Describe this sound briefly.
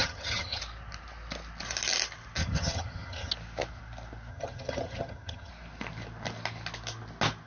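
Gift-wrapping paper being torn and crinkled by hand as a present is unwrapped, in irregular rips and rustles.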